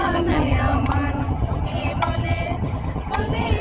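A river boat's engine running steadily under way, a fast, even low chug.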